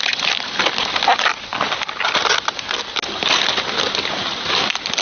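Crisp cabbage leaves crunching and snapping as cabbage heads are broken off and handled, an irregular run of crackles.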